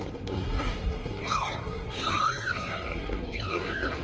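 Dolphins whistling: a run of rising-and-falling whistles through the middle and another near the end, over a steady low background noise.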